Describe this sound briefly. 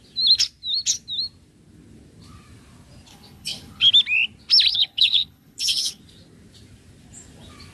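A young, still-speckled tledekan laut (a blue flycatcher) singing. It gives short bursts of high, rapidly twisting whistled notes.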